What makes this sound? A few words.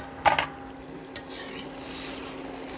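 cooking pot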